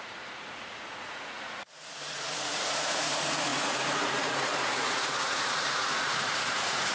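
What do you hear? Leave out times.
A trolleybus and road traffic passing on a wet road.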